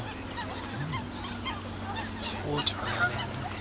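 Many distant waterbirds calling at once, a scatter of short overlapping calls over a steady low rumble.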